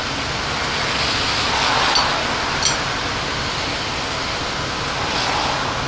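Steady hiss of a ramen kitchen over a steaming noodle boiler. Water splashes from a mesh noodle strainer as noodles are tipped and lifted into soup bowls, with two sharp metal clinks a little past the middle.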